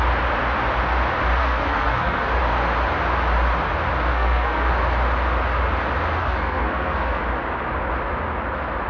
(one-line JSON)
{"title": "Schlossufer, Düsseldorf, Deutschland - Düsseldorf, Rheinufertunnel", "date": "2012-11-19 13:45:00", "description": "Inside the Rheinufertunnel, an underearth traffic tunnel. The sound of the passing by traffic reverbing in the tunnel tube.\nThis recording is part of the exhibition project - sonic states\nsoundmap nrw - topographic field recordings, social ambiences and art placess", "latitude": "51.23", "longitude": "6.77", "altitude": "33", "timezone": "Europe/Berlin"}